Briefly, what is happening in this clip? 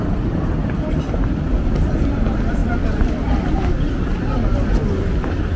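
Night street ambience on foot: indistinct voices of passers-by over a steady low rumble, with light footsteps on paving.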